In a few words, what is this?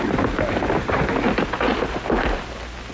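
horse hooves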